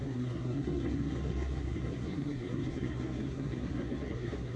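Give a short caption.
Yamaha WaveRunner jet ski engine idling steadily out of the water, with a garden hose feeding fresh water through it to flush out the salt.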